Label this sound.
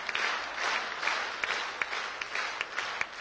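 audience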